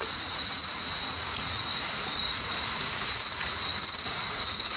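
Crickets chirping at night: a steady high-pitched trill that swells and fades every second or so.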